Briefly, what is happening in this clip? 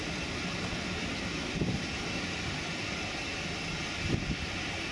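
Jet engines of an Air France Boeing 777-200ER running with a steady high whine.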